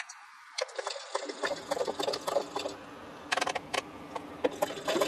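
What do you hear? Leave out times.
Brother sewing machine: a few scattered clicks.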